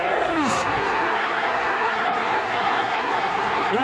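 Large stadium crowd cheering loudly and steadily as the winning run is called safe at home plate, with a commentator's voice briefly at the start.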